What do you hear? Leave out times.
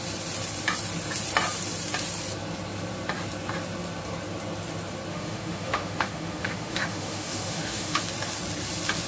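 Diced onion, garlic and fermented black beans sizzling in hot oil in a nonstick pan, with a wooden spoon stirring and tapping against the pan in many short clicks.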